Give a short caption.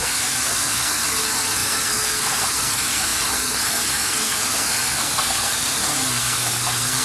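Shower running: a steady, unbroken spray of water falling.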